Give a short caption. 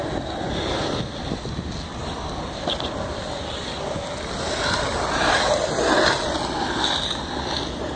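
Skateboard wheels rolling on asphalt as skaters ride past, mixed with wind noise on the microphone.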